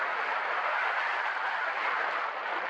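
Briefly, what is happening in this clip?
Steady, loud rushing wind noise on the microphone, an even roar with no rhythm.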